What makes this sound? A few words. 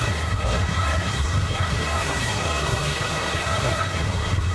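vehicle engines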